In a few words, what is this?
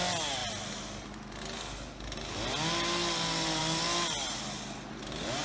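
chainsaw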